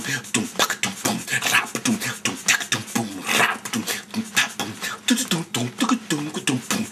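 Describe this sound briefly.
Old-school vocal beatbox: a man imitating a drum kit with his mouth, keeping a steady beat of kick-drum 'boom' and snare 'chop' sounds with quick percussion fillers in between.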